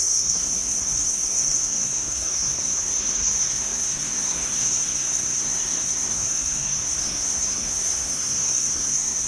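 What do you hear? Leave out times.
Steady, high-pitched chorus of insects droning in the orchard trees.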